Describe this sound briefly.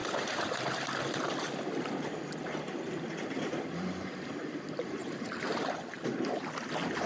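Swimmers splashing and water lapping close to the microphone at the edge of an outdoor pool.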